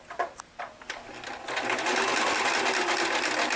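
Electric domestic sewing machine stitching a label into a shirt seam: a few slow, separate needle clicks at first, then about one and a half seconds in it speeds up to a fast, even stitching rhythm over the motor's hum.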